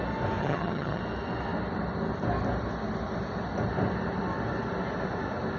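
A GT8VU tram running along its route, heard from inside the car: a steady rumble of wheels on rails and running gear, with a few faint short tones above it.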